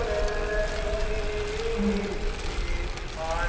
Antigonos, Greece - Welcom to my village